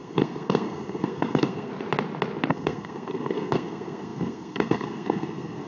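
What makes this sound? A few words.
fireworks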